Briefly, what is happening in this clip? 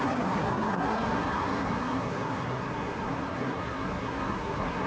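Passing road traffic.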